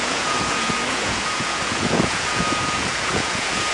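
Wind buffeting the microphone over waves washing against a rock wall: a steady, fairly faint noise.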